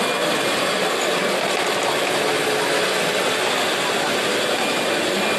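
Radio-controlled scale model truck driving, a steady mechanical running noise from its drive, with a few sharp clicks about one and a half seconds in.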